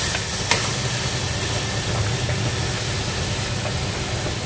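Pork ribs sizzling in a pan as they sauté with garlic and onion, stirred with a wooden spatula; one sharp tap of the spatula less than a second in.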